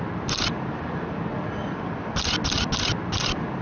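Camera shutter firing: one shot about half a second in, then four more in quick succession, about three a second, a little over two seconds in.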